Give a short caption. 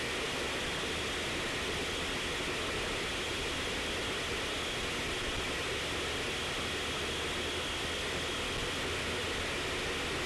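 Go-kart's small engine running steadily at speed, picked up by an on-board camera so loud that it is heavily distorted into an unbroken wall of noise.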